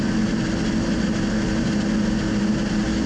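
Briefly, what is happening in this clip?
Light aircraft's engine and propeller droning steadily in flight, a constant low hum that does not change.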